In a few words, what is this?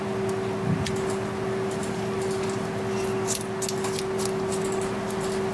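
dental handpiece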